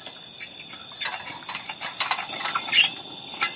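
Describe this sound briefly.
Crickets trilling steadily at a high pitch.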